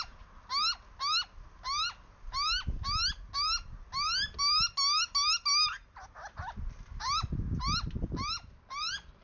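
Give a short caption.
Young butcherbird begging.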